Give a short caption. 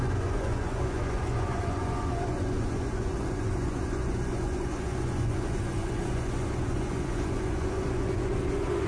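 Casey Jr. Circus Train ride running along its track: a steady low drone from the moving train.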